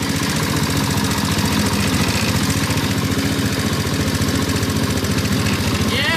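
Small engine of an antique-style ride car running with a steady, rapid, even putter. Near the end a person's voice rises in pitch over it.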